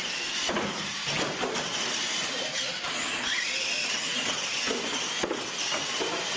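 Radio-controlled monster trucks racing side by side on a concrete floor: electric motors whining up and down in pitch with the throttle, over tyre and drivetrain noise, with a few knocks.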